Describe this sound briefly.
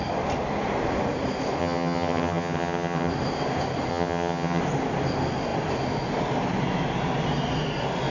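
A Bombardier Toronto Rocket subway train pulling into a station platform.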